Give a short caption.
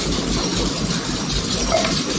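Spatula scraping and clinking on a ceramic plate as fried onions and squid are served onto it, a few sharp clinks among quieter scrapes, over faint frying in the pan.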